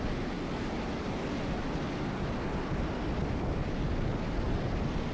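Wind buffeting the microphone during street skating, a steady rushing noise that is heaviest in the low end.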